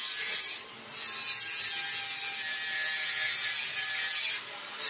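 Angle grinder grinding a steel sickle blade: a steady, hissing grind that breaks off briefly about a second in and again near the end.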